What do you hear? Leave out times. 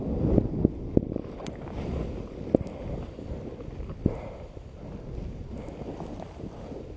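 Wind buffeting a helmet-mounted GoPro's microphone during a downhill ski run through powder, with skis rushing through the snow and scattered sharp clicks.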